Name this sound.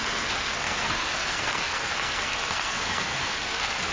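thunderstorm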